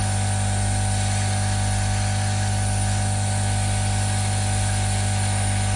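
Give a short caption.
Handheld heat gun running steadily, a blowing hiss over a low motor hum, as hot air is played over a display circuit board to trace a heat-sensitive intermittent fault.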